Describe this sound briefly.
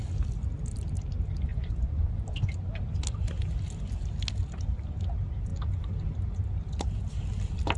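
Fine nylon gill net being handled and picked through by hand, with scattered small rustles and clicks as fish are freed from the mesh, over a steady low rumble.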